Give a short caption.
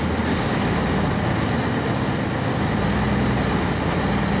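Cummins ISC diesel engine of a 1999 NovaBus RTS transit bus heard from on board.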